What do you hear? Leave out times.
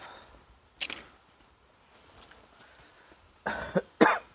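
A person coughing.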